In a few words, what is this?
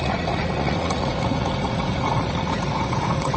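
pouring water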